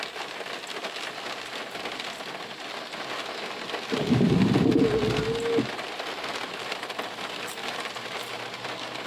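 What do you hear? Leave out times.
Steady heavy rain on the car's windshield and roof, heard from inside the car.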